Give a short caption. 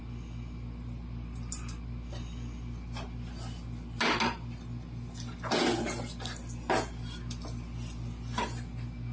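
Cleaver chopping garlic on a wooden cutting board.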